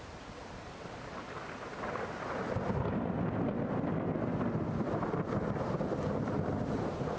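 Thunder rumbling over a steady hiss of rain. It builds over a couple of seconds, stays loud for about four seconds, then breaks off abruptly near the end.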